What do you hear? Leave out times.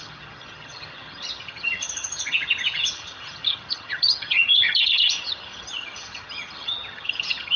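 Common nightingale singing: a string of varied phrases of clear whistles, sharp clicks and fast runs of repeated notes, with short pauses between them.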